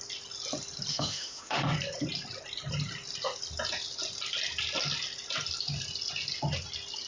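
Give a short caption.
Crumb-coated eggplant strips deep-frying in hot oil in a wok: a steady sizzle with crackling, broken by a few sharp knocks of the wooden spatula against the pan.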